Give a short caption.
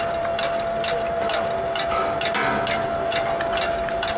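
Regular mechanical ticking, evenly spaced, over a constant steady hum.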